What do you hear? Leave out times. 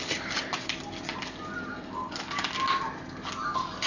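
Brown paper wrapping crinkling and tearing as a small parcel is unwrapped by hand.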